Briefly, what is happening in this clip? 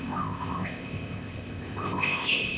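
A bird calling outdoors.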